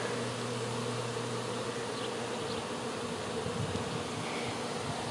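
A honey bee swarm in flight, thousands of bees giving a steady hum; the swarm is still airborne and has not yet clustered on a branch. One brief tick near the end.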